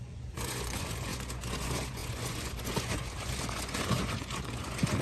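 Crinkling and rustling with scattered sharp clicks, starting abruptly about half a second in.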